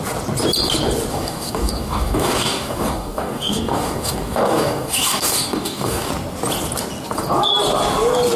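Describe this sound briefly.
Badminton doubles rally on a wooden gym floor.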